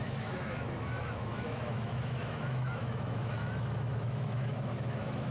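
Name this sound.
race car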